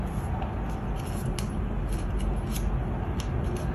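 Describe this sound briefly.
A square of orange origami paper being folded and creased by hand, with a few short, sharp crackles of the paper over a low steady rumble.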